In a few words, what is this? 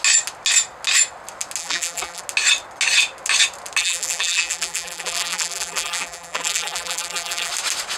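forge quench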